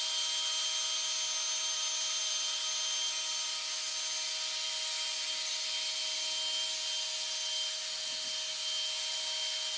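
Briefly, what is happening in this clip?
Cordless drill set to its lowest speed, running steadily with a mixing paddle stirring silicone mould rubber in a plastic cup: an even motor whine. The low speed is chosen to keep air bubbles from being whipped into the silicone.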